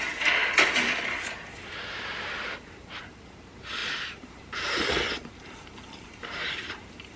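Close-up eating sounds from a spoonful of hot soft tofu stew with noodles: several short breathy puffs and slurps, each lasting under a second.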